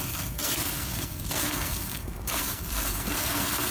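A gloved hand stirring through charcoal ash and burnt charcoal pieces in a metal grill tray, rustling and scraping in several short strokes.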